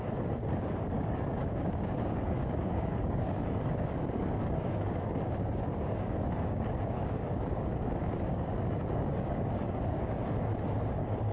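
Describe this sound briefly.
Caterham Seven's engine driven hard at racing speed, heard from an onboard camera in the open cockpit, with the engine note rising and falling under heavy wind and road noise.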